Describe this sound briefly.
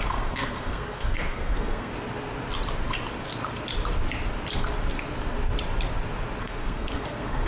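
Chewing and biting on braised pig's trotters (jokbal), with scattered wet clicks as meat is torn from the bone and chewed.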